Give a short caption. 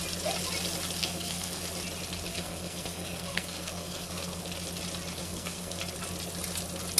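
Breaded fish fillets deep-frying in a pot of hot oil: a steady crackling sizzle, with a low steady hum underneath.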